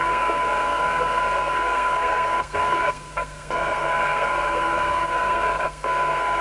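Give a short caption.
Major 3000 FM CB radio's loudspeaker giving out the steady test tone of a received signal-generator signal, with hiss over it, during receiver alignment.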